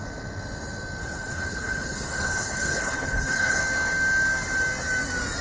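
Electric motor and rotor of a WLToys V922 six-channel RC micro helicopter, a steady high whine that dips slightly in pitch about four and a half seconds in.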